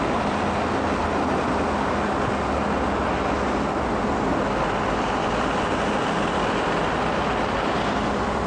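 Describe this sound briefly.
Steady mechanical din of diesel construction machinery, excavators and a dump truck, running at a building site, with a constant low hum under an even rumble.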